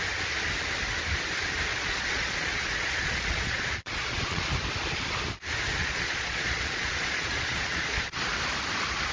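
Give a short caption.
Waterfall rushing steadily, a dense hiss of falling water. The sound drops out for an instant a few times.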